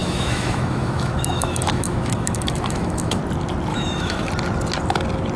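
Dog crunching a hard biscuit treat, with quick runs of crisp crunching clicks from about a second in and again near the end. A few short high chirps sound in the background.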